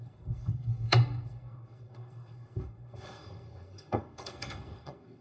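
Metal clicks and knocks as a turbocharger core assembly is clamped by hand into a high-speed balancing machine, the loudest knock about a second in, over a low steady hum.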